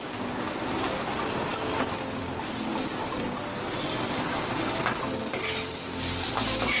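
Chicken pieces with onion sizzling and frying in a wok on a gas flame while fresh coriander is tossed in and stirred with a metal spoon, which scrapes and taps against the pan a few times.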